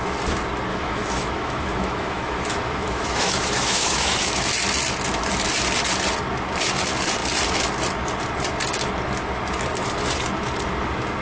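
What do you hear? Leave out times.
Pot of vegetables boiling under a glass lid: a steady hum underneath.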